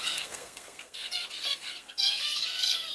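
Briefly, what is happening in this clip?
A flock of small aviary finches chirping and twittering nonstop in many overlapping short high calls, with wings flapping as birds fly about the aviary.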